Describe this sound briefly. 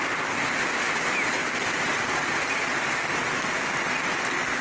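Steady rain falling.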